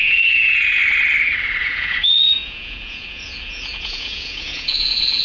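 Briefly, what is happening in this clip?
Domestic canary singing: long rolling trills and runs of fast repeated high notes.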